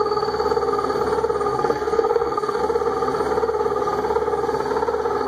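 Barber-Colman gear hobbing machine running, its rotating hob cutting helical teeth into a gear blank: a loud, steady mechanical whir.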